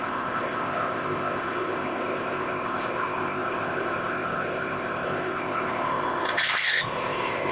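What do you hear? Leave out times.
ProtoTRAK CNC mill running its spindle and end mill inside a small block Ford block's crankcase, in the program that notches the block for stroker crankshaft clearance. A steady whine made of several tones.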